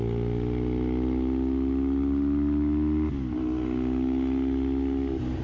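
2006 Triumph Thruxton's parallel-twin engine pulling under throttle through a Torpedo muffler, revs climbing steadily. About three seconds in the revs drop briefly, as on an upshift, then climb again. Near the end the even engine note breaks up into a rougher, noisier sound.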